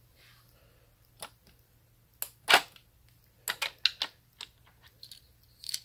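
Scattered clicks and taps of small diecast cars being handled and set into a toy race track's starting gate, with one louder knock about halfway through and a quick cluster of clicks after it.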